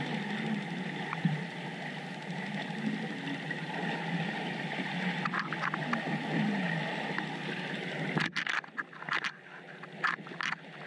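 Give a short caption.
Underwater ambience picked up through a camera's waterproof housing: a steady hiss with a faint wavering hum.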